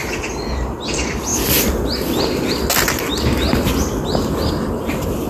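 A small bird chirps over and over in short, high notes, a couple of times a second, while footsteps crunch on a dry dirt trail with fallen leaves, one step loud about halfway through.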